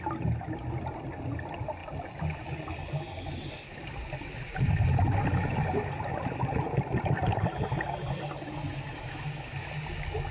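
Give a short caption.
Scuba diver's regulator breathing, heard underwater through a camera housing.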